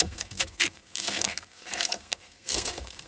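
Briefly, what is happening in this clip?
Hand tool scraping on wood in rapid, irregular back-and-forth strokes.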